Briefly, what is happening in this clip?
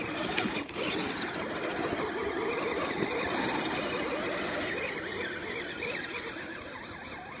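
RC rock crawler's brushless motor and drivetrain whining as the truck crawls over snowy tree roots.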